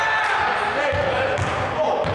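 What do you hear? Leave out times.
Basketball being dribbled and bouncing on a hardwood gym floor during play.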